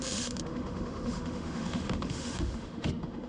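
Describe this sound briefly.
Skiff's outboard motor running steadily at low speed.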